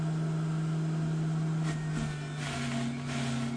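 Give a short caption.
Bosch 700 W centrifugal juicer running with a steady motor hum.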